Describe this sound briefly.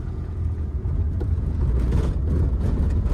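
Maruti 800's small three-cylinder petrol engine and road noise heard from inside the cabin while driving, a deep steady rumble with a few brief knocks as the car goes over the rough road.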